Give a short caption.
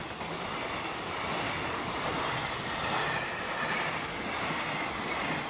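JR Freight EF210 electric locomotive and its long string of container wagons passing at speed, the wheels clattering over the rails.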